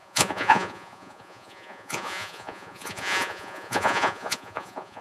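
Lowrider hydraulic suspension on a 1979 Chevrolet Caprice being let down from lockup. A sharp click comes about a third of a second in, then several short noisy bursts and light knocks as the front end settles.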